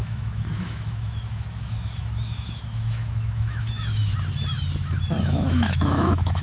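A bird chirping repeatedly outdoors, short high chirps about twice a second. Near the end, puppies scuffle and wrestle in the grass.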